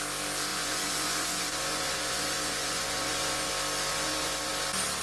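Bench grinder running with a wheel spinning, a small piece of metal hardware held against it to clean it up: a steady motor hum under a loud hiss. The sound changes and stops near the end.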